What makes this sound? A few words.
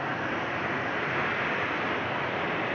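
jet engine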